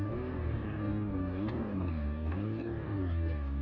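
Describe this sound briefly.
Can-Am Maverick X3 turbo three-cylinder engine revving up and down over and over as the side-by-side crawls up a rocky rut.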